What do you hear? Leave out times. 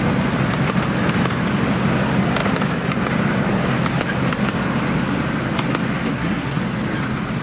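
Miniature ride-on railway train rolling past.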